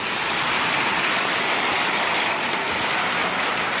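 Heavy rain pouring down on a covered deck and its roof, a steady hiss that grows louder over the first second.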